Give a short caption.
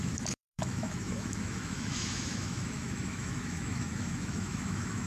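Open-air field ambience.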